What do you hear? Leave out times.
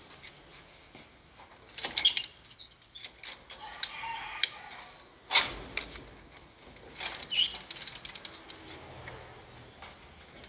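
A hand-operated lever chain hoist (come-along) being ratcheted, its pawl clicking rapidly and steadily as the chain to the car's damaged rear body is pulled taut.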